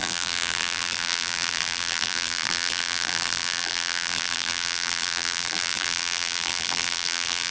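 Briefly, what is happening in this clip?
Half-cooked rice frying in oil in a nonstick pan: a steady sizzle, with occasional small clicks as a wooden spatula stirs and pushes it around.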